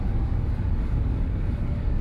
Sitting in front of the temple, Sony PCM D50 + Soundman OKM II
11 September 2013, ~09:00